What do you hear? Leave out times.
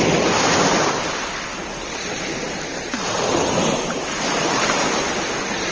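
Small sea waves breaking and washing up a pebble beach.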